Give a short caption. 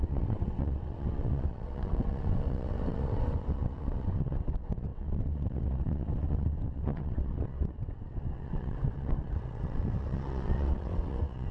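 Wind buffeting the microphone on a moving Honda Zoomer X scooter, with the small engine running underneath.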